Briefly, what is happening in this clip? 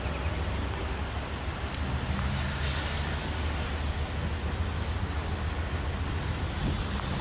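GE C44-9W diesel locomotives in Santa Fe warbonnet paint working under power as their freight train approaches, a steady low diesel rumble.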